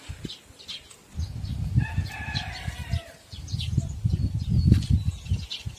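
A rooster crowing once, starting about one and a half seconds in, a single drawn-out call that drops in pitch at the end. Short high bird chirps come and go, over a gusty low rumble of wind on the microphone that is loudest about four and a half seconds in.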